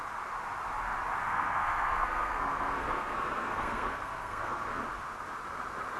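A gust of wind rushing past the microphone and through the bushes, with low buffeting rumble; it swells about half a second in and slowly eases off.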